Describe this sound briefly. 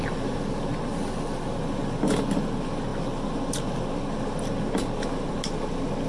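Close-miked eating sounds of a person chewing pizza and licking her fingers: a few scattered wet mouth clicks and smacks over steady low background noise.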